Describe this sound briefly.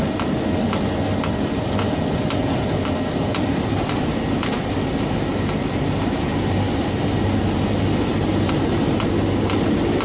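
Scania G460 truck's diesel engine and road noise heard inside the cab while hauling a heavy load at highway speed.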